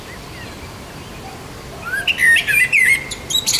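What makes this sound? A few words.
blackbird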